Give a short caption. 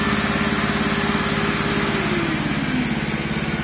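Steady running of a portable generator's engine, converted to run on compressed hydrogen, under load from a radial arm saw and a shop vac.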